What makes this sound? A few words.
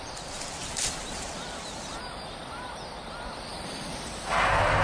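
birds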